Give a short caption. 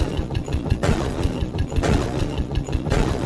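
Tractor engine chugging steadily.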